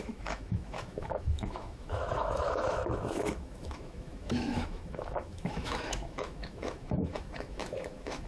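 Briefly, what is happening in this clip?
Close-miked mukbang eating sounds: chewing and slurping of cold kongguksu (soybean-milk noodle soup with shaved ice), in irregular bursts. A sharp click of chopsticks against a bowl comes in the later part.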